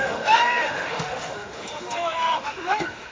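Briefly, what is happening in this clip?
Footballers shouting and calling to each other during play.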